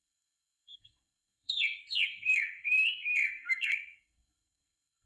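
Cucak ijo (green leafbird) singing: a faint short note, then a loud burst of about six quick slurred notes that swoop down and up, lasting about two and a half seconds.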